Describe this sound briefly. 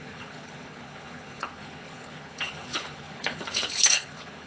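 Kitchen clatter of a knife on a cutting board and plates being handled, as sandwiches are cut: scattered clinks and knocks.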